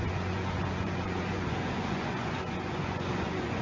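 New York subway vacuum train's machinery running with a steady drone: a strong low hum with a few even tones above it.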